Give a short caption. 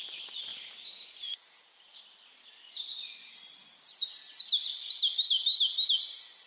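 Red-breasted flycatcher singing: phrases of quick, high repeated notes, each series stepping down in pitch.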